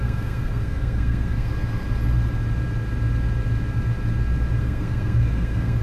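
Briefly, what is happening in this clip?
Opened hard drive spinning its platter while the read/write head grazes over a scratch cut into the platter, a steady buzzing with a constant high whine above it. The drive cannot read the damaged platter and keeps retrying, with the head at risk of a crash.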